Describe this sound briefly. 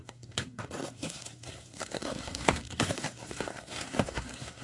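Hands handling a Blu-ray box set, with scattered light taps and clicks.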